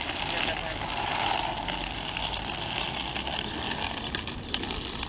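Inline skate wheels rolling on rough asphalt: a steady rolling hiss and rumble, with a few brief falling squeaks at the very start.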